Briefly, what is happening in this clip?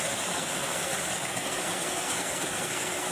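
Kubota DC93 rice combine harvester running steadily as it cuts and threshes rice.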